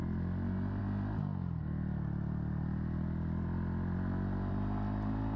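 Modified Yamaha XSR 155's single-cylinder engine running under way through an Arrow aftermarket exhaust. Its pitch dips about a second in, then holds steady.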